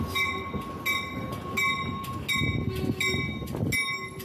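NJ Transit commuter train, led by a Comet cab car, rolling slowly past the platform with rumbling wheel and running noise that swells and then drops off suddenly about four seconds in. Over it a bell rings steadily, about three strokes every two seconds.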